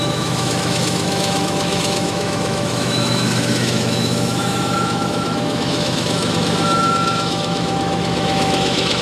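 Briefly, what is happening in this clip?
Loaded coal train rolling by: loaded hopper cars clattering over the rails, under the steady drone of a mid-train diesel locomotive working in the consist.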